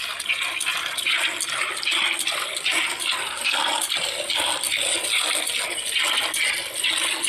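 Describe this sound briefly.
Cow being milked by hand.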